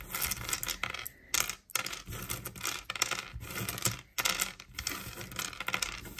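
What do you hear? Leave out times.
Small clear plastic Lego pieces clicking and clattering against each other in irregular bursts as hands rummage through and handle a pile of them on a tabletop.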